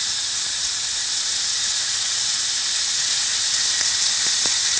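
Minced-beef patty sizzling on a charcoal grill's grate: a steady hiss.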